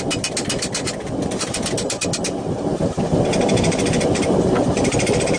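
Rapid, light hammer taps on a sheet-steel gauntlet over a metal stake, about six a second, in runs broken by short pauses, as the knuckles are teased into shape. A steady machine drone runs underneath and grows louder partway through.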